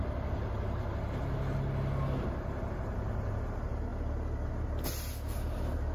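Airport crash fire truck's diesel engine running as the heavy truck rolls slowly along, with a brief hiss about four and a half seconds in.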